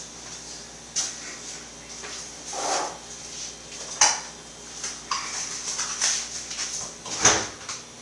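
Kitchen clatter: irregular knocks and clinks of dishes and utensils being handled, with a louder thump about seven and a half seconds in.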